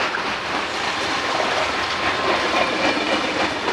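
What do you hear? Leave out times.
A Southern Pacific freight train's covered hopper cars rolling past, with a steady rumble of steel wheels on rail and a clickety-clack of wheels over the rail joints.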